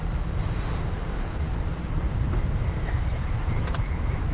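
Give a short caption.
Wind buffeting the microphone and a steady rumble of rolling over pavement while moving along a paved path.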